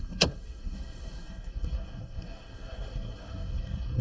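Wind noise on the microphone of a camera mounted at the base of a fishing rod, with one sharp click about half a second in.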